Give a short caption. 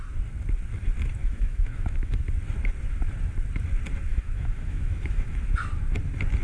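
Wind buffeting the microphone of a camera on a moving bicycle.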